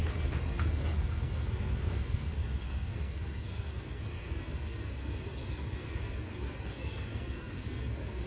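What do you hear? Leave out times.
Freight train of Herzog ballast hopper cars rolling past at close range: a steady low rumble.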